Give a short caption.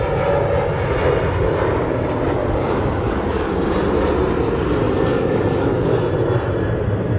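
Boeing 787 turbofan engines running at taxi power, a steady jet rumble and hiss.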